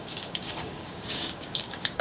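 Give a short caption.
Foil wrapper of a block of cream cheese crinkling and rustling in the fingers as it is worked at by hand to tear it open, in short irregular crackles.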